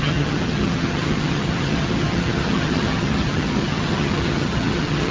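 Steady rush and deep rumble of water discharging through a 60-inch fixed cone valve running at full flow.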